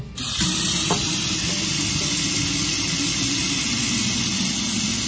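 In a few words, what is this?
water faucet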